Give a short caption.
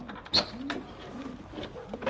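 Racing pigeons cooing repeatedly in the loft.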